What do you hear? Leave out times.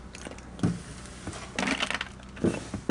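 Metal transmission parts being handled on the bench.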